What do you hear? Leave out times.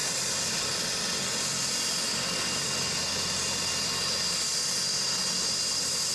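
Agusta A109S helicopter's twin turboshaft engines running on the ground: a steady high-pitched turbine whine over a low hum.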